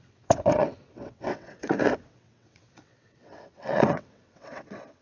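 Irregular scrapes and clicks as a thick metal dash bracket is worked into place behind a pickup's dash, rubbing against the plastic dash frame. The loudest scrape comes about three and a half seconds in.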